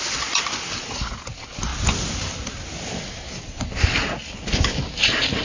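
Small handling sounds of a meal eaten on a floor cloth: flatbread and cloth rustling and light taps of dishes, with one sharp click about half a second in.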